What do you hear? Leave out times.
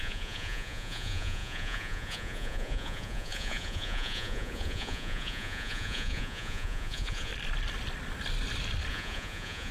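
Kayak paddle strokes in calm river water: the blades dip and splash and water washes along the hull.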